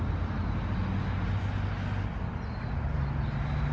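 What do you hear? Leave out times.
Heavy diesel trucks driving past one after another, engine drone and tyre noise, with sudden changes in the sound where one truck gives way to the next.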